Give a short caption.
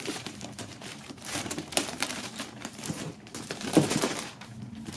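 Clear plastic shrink-wrap film being pulled off a large cardboard box set, crinkling and crackling irregularly in louder and quieter surges.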